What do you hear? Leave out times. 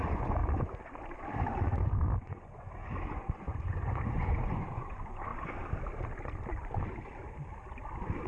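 Sea water heard from just under the surface: muffled sloshing and gurgling.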